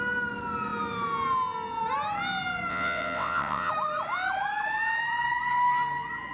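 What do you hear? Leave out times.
Fire engine siren wailing.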